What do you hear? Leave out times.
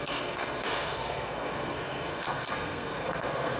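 About five sharp metal clicks and clinks of hand tools being handled, spread out and irregular.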